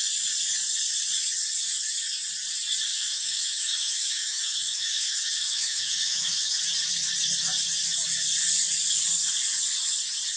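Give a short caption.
A steady, high-pitched buzzing chorus of insects in forest, with a faint low hum that comes and goes.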